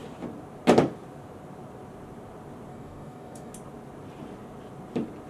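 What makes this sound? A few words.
computer mouse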